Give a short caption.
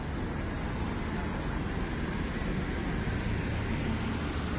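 Town street traffic.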